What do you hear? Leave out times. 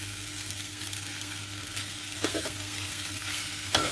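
Rice vermicelli and vegetables being stir-fried in a metal wok: a steady sizzle.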